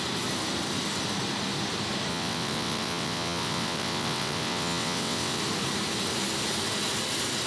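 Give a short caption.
Copper-wire stranding machine running, its rotating bobbin cage twisting copper wires into a power-cable conductor.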